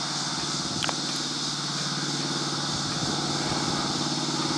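An engine running steadily at one constant pitch, with a single sharp click about a second in.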